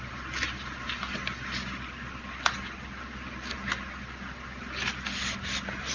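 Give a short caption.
Sheets of printed paper being handled and flipped through.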